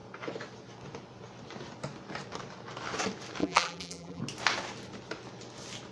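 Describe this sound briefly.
Plastic wrappers and toy packaging being handled: scattered crinkles, rustles and light taps at irregular moments.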